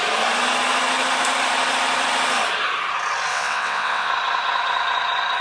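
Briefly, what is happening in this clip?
Radio-controlled hydraulic excavator model running: a steady whine from its hydraulic pump and motor, with a lower tone coming in and out as the boom, stick and swing move.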